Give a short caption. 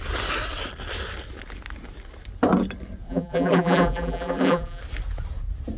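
Handling noises: rustling and crinkling.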